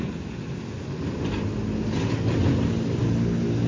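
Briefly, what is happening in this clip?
Road traffic passing: the engines of trucks, cars and motorbikes.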